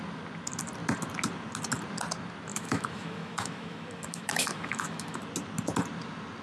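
Typing on a computer keyboard: a run of irregular, separate keystrokes with short pauses between them.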